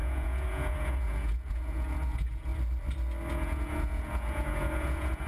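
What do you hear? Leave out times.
Opel Corsa B rally car heard from inside the cabin at full pace on a stage, its engine revving up again and again and dropping back at each gear change, over a heavy rumble of tyres and road. A few sharp knocks stand out here and there.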